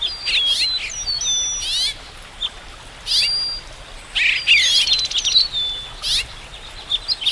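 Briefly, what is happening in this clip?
Wild birds calling outdoors.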